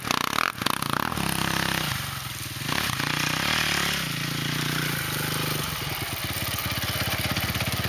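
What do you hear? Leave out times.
Quad bike engine revving and pulling away.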